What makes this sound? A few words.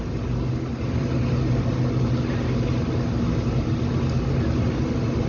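machine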